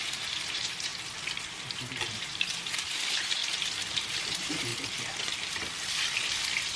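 Tortang giniling (ground-meat omelette) frying in hot oil in a pan: a steady sizzle with fine crackling throughout.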